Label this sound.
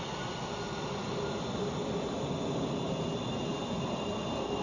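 jet engine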